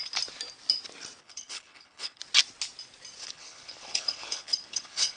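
Metal carabiners and quickdraws clinking and clicking against each other on a climbing harness: a run of irregular sharp clicks and light jingles.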